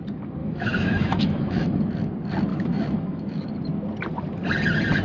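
Spinning reel whirring in two short spurts while a hooked redfish is played on a bent rod, over steady wind and water noise on the microphone.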